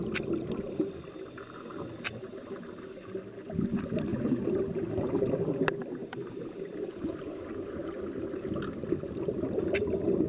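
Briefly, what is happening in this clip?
Scuba divers' exhaled bubbles from their regulators, heard underwater: an uneven low bubbling rush that swells and fades with each breath.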